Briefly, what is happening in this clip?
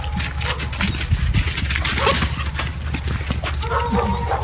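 Puppies vocalising in short, broken calls as they play-fight, with their paws scuffling and crackling through dry fallen leaves.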